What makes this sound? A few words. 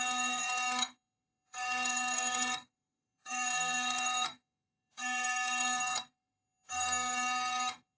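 hard disk drive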